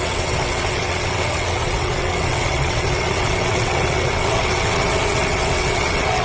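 Tractor diesel engine running steadily under heavy load as it drags a disc harrow through ploughed soil, its pitch rising slightly over the few seconds.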